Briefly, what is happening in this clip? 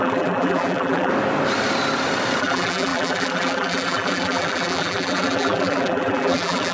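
Jigsaw cutting the legs off a composite paver clamped in a vise, over a loud steady machine hum.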